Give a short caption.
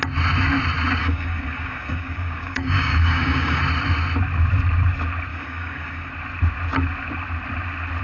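Steady rushing wind and water noise aboard a Farr 40 racing sailboat under way.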